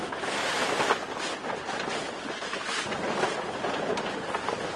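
A giant sheet of paper crackling and rustling as it is pulled and shaped by hand, a dense run of irregular crinkles.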